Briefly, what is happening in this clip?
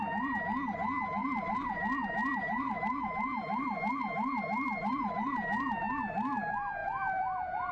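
Emergency sirens of a Renault GBA fire engine on an alarm run: a fast yelp warbling steadily.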